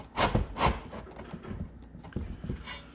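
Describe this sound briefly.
Metal bumper bracket scraping and knocking against a bumper as it is test-fitted.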